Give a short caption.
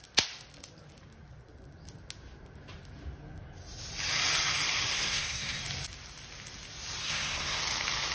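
Light crackling from hot oil on a cast-iron tawa.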